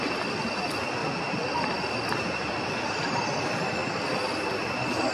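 Forest insects droning steadily: a continuous high-pitched whine held at two even pitches over a background hiss.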